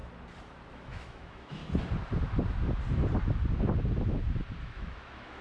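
Air buffeting the camera microphone: a loud, irregular low rumble that rises about two seconds in, lasts about three seconds and then fades.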